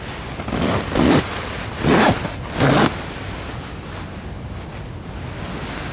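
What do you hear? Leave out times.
A sleeping bag being zipped shut from inside in four quick pulls of the zipper, with the bag's fabric rustling around them.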